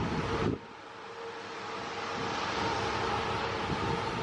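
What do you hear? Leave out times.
A motor vehicle running close by.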